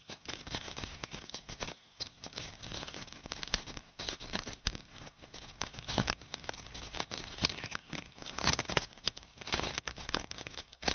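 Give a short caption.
Dense, irregular clicks, scrapes and rustles of hands handling an Acer Aspire One laptop's plastic casing and screen panel as it is worked on and put back together.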